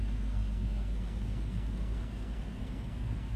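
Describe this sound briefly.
Truck on the move, heard from its cab.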